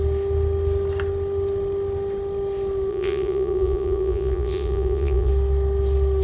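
Electric potter's wheel motor whining at a steady pitch while clay is thrown on the spinning wheel head, with a low rumble beneath. The pitch sags slightly near the end.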